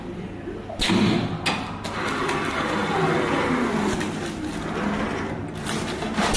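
Automatic coil-tube winding machine cycling as the finished coiled air tube comes off its mandrel: a sharp clack about a second in, a second click, then several seconds of steady hissing and rattling from the mechanism.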